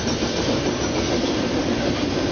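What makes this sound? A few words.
freight train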